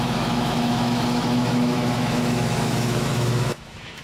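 Zero-turn riding lawn mower running steadily while cutting grass, a constant engine hum. It cuts off abruptly near the end.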